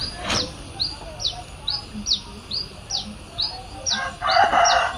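A small bird calling a steady run of short, high, falling chirps, about two to three a second. A rushing noise starts up about four and a half seconds in.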